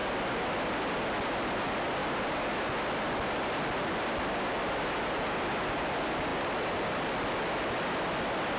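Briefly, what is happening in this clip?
A river in flood, rushing loudly and steadily without a break.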